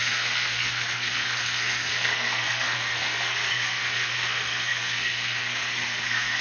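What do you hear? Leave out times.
Small battery-powered motor of a TrackMaster toy train running steadily, with a high, slightly wavering whine.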